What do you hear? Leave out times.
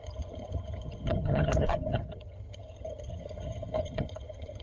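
Muffled underwater sound from a camera on a speargun: irregular low rumbling surges of moving water with occasional sharp clicks and knocks.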